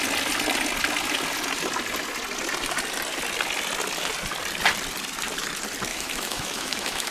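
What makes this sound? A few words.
fountain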